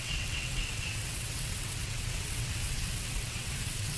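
Steady background hiss with a low hum underneath: room tone and microphone noise on a voice-over track, with no distinct event.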